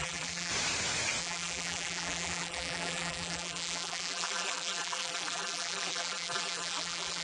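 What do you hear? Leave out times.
Steady rain from a thunderstorm, an even hiss.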